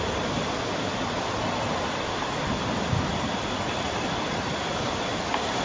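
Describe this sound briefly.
Crickets chirring in a steady, high-pitched trill.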